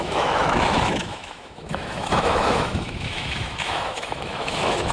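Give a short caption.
Skis scraping and carving across snow.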